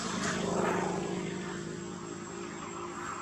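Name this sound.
engine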